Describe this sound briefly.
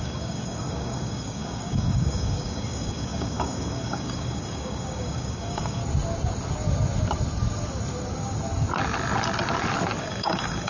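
Steady high-pitched insect chorus.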